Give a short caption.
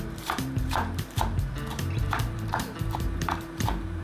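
Kitchen knife chopping red chili peppers into rings on a wooden cutting board.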